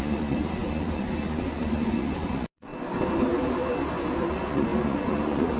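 Steady engine and air noise inside a jet airliner's passenger cabin in flight, a constant rumble with a low hum. It cuts out completely for a split second about two and a half seconds in, then carries on.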